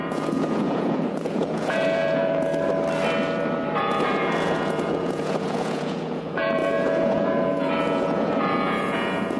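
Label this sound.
bells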